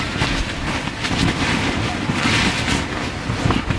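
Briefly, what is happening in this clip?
Rustling with a few scattered light knocks as camping gear is unpacked and handled.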